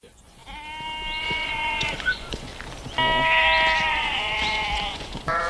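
Lambs bleating faintly: three long, high-pitched calls in a row, the last beginning near the end.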